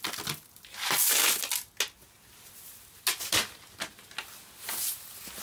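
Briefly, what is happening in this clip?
Plastic feed sacks rustling and crinkling as sheep feed is scooped out.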